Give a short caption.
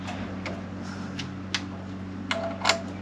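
Socket ratchet clicking in short, uneven strokes while undoing the cover screws of a marine diesel's raw-water impeller pump, over a steady low hum.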